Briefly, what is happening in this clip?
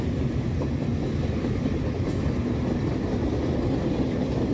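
CSX mixed manifest freight train's cars rolling past: a steady rumble and clatter of steel wheels on rail.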